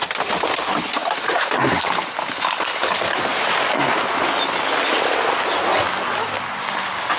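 Handling noise from a hand-held camera being carried out of a truck cab: a quick run of clicks and knocks over the first few seconds, then a quieter steady hiss.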